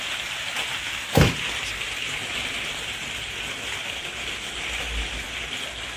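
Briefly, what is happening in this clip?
Steady patter of rain, heard from inside a glazed conservatory.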